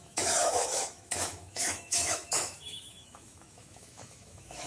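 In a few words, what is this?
spoon in pan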